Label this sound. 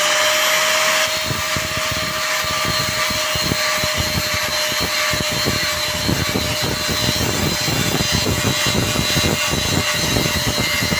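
angle grinder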